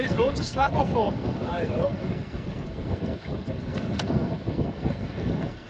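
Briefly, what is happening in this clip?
Wind buffeting the microphone over a steady background of sea and open air.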